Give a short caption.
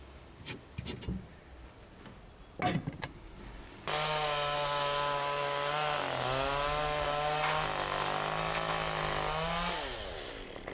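Chainsaw running at high revs.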